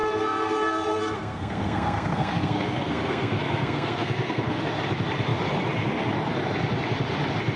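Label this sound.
train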